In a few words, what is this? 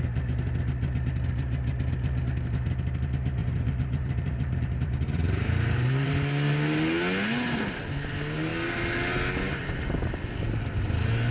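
snowmobile engine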